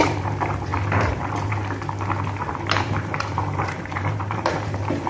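A pot of jackfruit and pork-bone soup bubbling at the boil while a metal ladle stirs it, with a few sharp clicks of the ladle against the metal pot. A steady low hum runs underneath.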